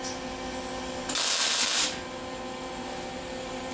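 One short burst of a 120-volt Craftsman MIG welder arcing on 18-gauge sheet steel, lasting under a second about a third of the way in: a single stitch weld laid between earlier tack spots to make the seam solid. A steady hum runs underneath.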